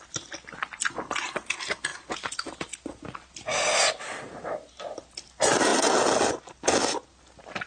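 Close-miked eating: chewing with wet mouth clicks and lip smacks, then slurps of thin noodles from a spicy soup. There is a short slurp about three and a half seconds in, a long loud one about two-thirds of the way through, and a brief one just after.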